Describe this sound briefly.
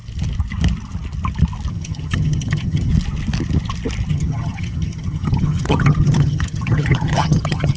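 Underwater audio from a camera held beneath the surface while snorkeling: a steady muffled rumble of water, with scattered clicks and crackles all through.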